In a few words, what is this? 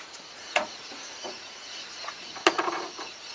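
fish splash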